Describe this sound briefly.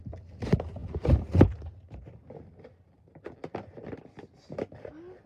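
Plastic-and-cardboard toy packaging being handled and worked open: irregular clicks, knocks and crinkles.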